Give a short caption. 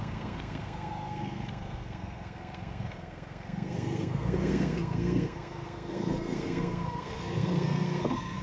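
Small motorcycle engine running while riding over a bumpy dirt track.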